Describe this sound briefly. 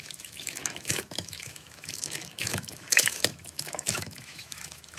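A squishy chick toy squeezed by hand in four short bursts with silence between them.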